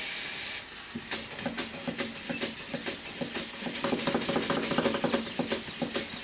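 Stuart model beam engine starting up on compressed air. A hiss of air as the line opens, then a repeated knock that quickens as the engine picks up speed, with a high squeak from air blowing past the steam chest gasket. The knocking comes from valve timing that has not been reset.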